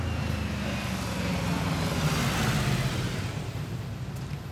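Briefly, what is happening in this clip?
A road vehicle passing.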